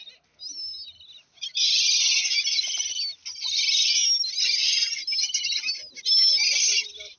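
A flock of gulls calling, shrill harsh cries in overlapping bursts of about a second each, with a few short whistled notes among them, gathered for food.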